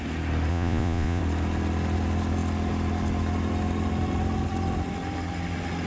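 Small vehicle's engine running at a steady speed while driving along a dirt track, a continuous even hum with no revving.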